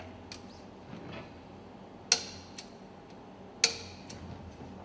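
Torque wrench on the screws of a large marine engine piston: two sharp metallic clicks about a second and a half apart, with faint ticks in between.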